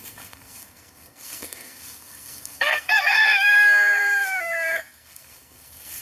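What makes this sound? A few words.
rooster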